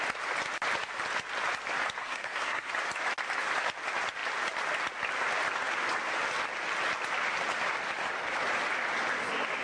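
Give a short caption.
A large audience of schoolboys applauding.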